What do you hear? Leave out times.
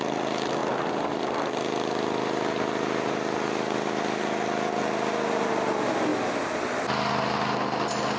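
Christy 7186 FC hovercraft running, its engines and ducted air propeller going as it comes up out of the water and across sand. The pitch sweeps early on as it passes, holds steady.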